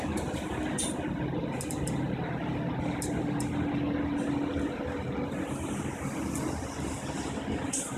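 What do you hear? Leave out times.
Cabin of a Renfe Civia electric commuter train running at speed.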